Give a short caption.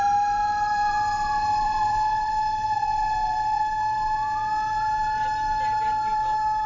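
Fire truck siren wailing, two tones sweeping slowly up and down out of step with each other, heard from inside the cab.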